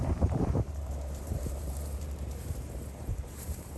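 Wind buffeting the microphone. It is strongest in the first second, then settles to a steadier low rumble.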